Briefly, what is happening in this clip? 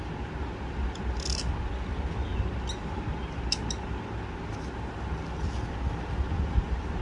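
A steady low background rumble, with a few faint scratches of a bamboo reed pen (qalam) drawn across paper during calligraphy writing.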